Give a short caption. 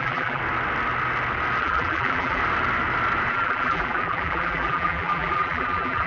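Steady road noise of tyres, wind and engine heard from inside a car cruising at highway speed, picked up by a dashcam microphone, with a faint steady high tone running through it.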